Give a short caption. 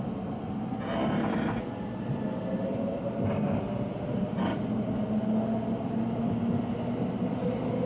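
Inside a JR West limited express electric train as it pulls away and gathers speed.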